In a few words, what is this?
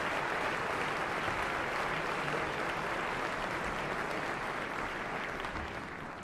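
audience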